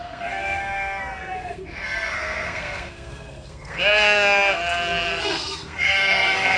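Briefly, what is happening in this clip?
Sheep bleating: a run of about eight wavering calls in turn.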